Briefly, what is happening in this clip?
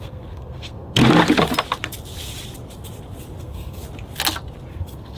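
Wooden logs knocking and clattering as they are dropped and set onto a log pile.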